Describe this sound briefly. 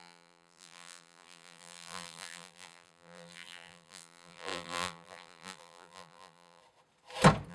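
Irregular knocks, clunks and rubbing as metal weight plates are lifted off and set onto the wooden loading carriage of a knife rope-cutting test rig, changing the load to 20 newtons. A few sharper knocks stand out among the handling noise.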